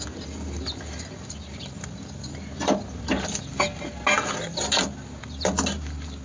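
Metal ladle stirring a thin simmering batter in an iron kadhai, clinking and scraping against the pan several times from about two and a half seconds in, over a steady low hum.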